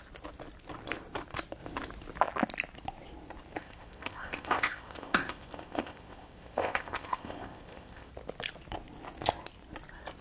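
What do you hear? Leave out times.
Close-miked eating: a person biting and chewing filled buns, with wet mouth noises and frequent short, sharp clicks.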